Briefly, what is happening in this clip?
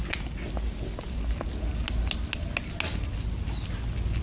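Small plastic bottle holding water, crushed shallots and detergent being shaken by hand to dissolve the detergent.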